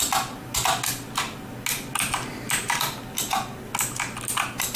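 Computer keyboard keys being pressed: quick, irregular key clicks, several a second, as the letters of a word are deleted and a new word is typed.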